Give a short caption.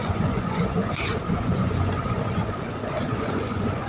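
Tailoring shears cutting cloth: an irregular run of soft snips and clicks from the blades.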